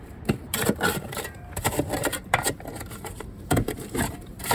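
Irregular scrapes and clicks of a small hand digging tool working into packed dirt, a few sharp knocks among them.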